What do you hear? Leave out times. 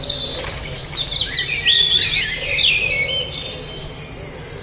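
Several birds singing and chirping over one another without a break: quick high twitters and short trills, with a softer, lower call repeating underneath.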